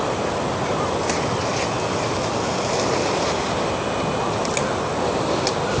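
Steady outdoor background hiss, with a few faint sharp snaps as pumpkin leaf stems are broken off the vine by hand, two of them near the end.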